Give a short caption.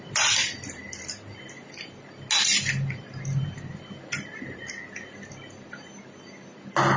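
A spoon clinking and scraping against a stainless steel bowl as chickpea chaat is served into a ceramic bowl.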